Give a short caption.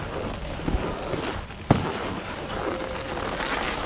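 Skis sliding and scraping over groomed snow while wind rushes across the microphone.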